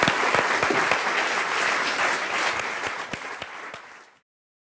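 Audience applauding with many separate claps. It fades out over about a second near the end and then cuts to silence.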